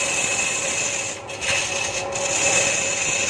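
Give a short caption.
Turning tool cutting into a large wooden stool blank spinning on a belt-driven wood lathe: a scraping cut in long spells broken by short pauses, over a steady hum from the running lathe.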